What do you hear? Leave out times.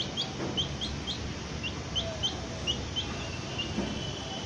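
Several baby chicks peeping.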